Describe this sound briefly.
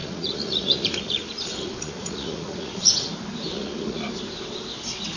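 Small birds chirping over and over, with short high chirps all through.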